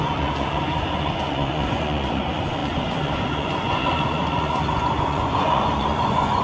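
HO-scale model train running on a layout: a steady rumble with a high hum that grows a little louder near the end.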